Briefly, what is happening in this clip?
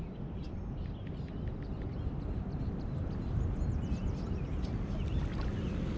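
Steady low rumbling outdoor noise, with a few faint light clicks now and then.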